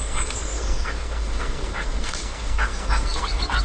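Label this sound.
footsteps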